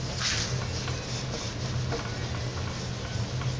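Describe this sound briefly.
Hands working wet clay.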